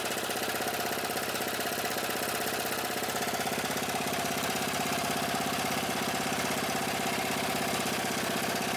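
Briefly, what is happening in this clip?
Honda Fusion (MF02) single-cylinder four-stroke scooter engine idling steadily. Blow-by gas is pushing engine oil out of a gap at the top of the engine cover near the engine mount. The shop cannot yet tell whether a cracked crankcase or a lifted engine-cover gasket is the cause.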